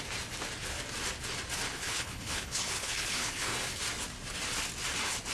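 Paper towel rustling as it is patted again and again along a 3D-printed plastic axe handle, soft dabs a few times a second.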